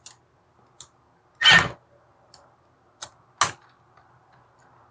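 Small clicks and taps of metal parts, with one louder clack about a second in and two sharper clicks near the middle, as screws on a carburetor are driven very slowly with a cordless drill-driver; no steady motor whine is heard.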